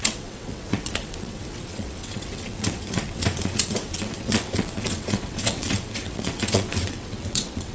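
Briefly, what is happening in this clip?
Small screws being driven into a drone frame with hex drivers: scattered light clicks and taps of tools and frame parts.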